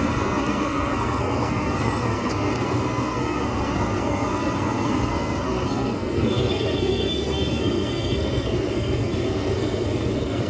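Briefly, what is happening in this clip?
Steady rumble and hiss of a gas burner with eggs frying in a steel pan.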